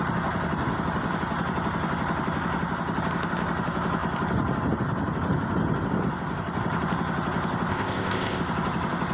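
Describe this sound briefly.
A river boat's engine running steadily under way: an even, loud drone with a constant low hum.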